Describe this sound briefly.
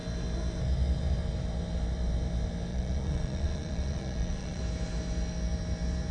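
Steady low hum with a few faint steady higher tones above it, without knocks or changes.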